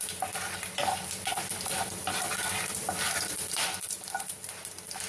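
Wooden spatula stirring whole spices (cumin, cloves, black peppercorns and dried red chillies) in a little hot oil in a kadhai, with frequent short clicks of the spatula against the pan over a steady sizzle. This is the tempering (tadka) stage, the spices browning in the oil.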